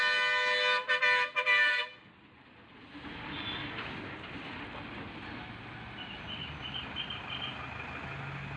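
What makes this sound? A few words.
bus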